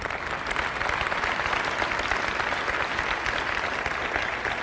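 Audience applauding in a large hall, a steady clatter of many hands that comes in sharply at the start.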